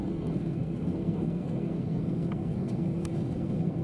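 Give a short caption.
Airbus A320's CFM56 engines heard from inside the passenger cabin: a steady hum and drone, not spooling up, as the airliner waits or taxis before takeoff. A few faint clicks sound over it.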